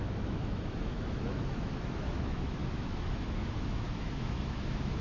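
Steady roar of Niagara's Horseshoe Falls, heavy in the low end, with wind and spray rumbling on the microphone.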